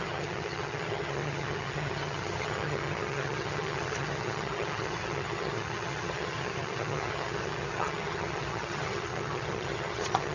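Steady outdoor background noise: a faint, even hum of distant road traffic.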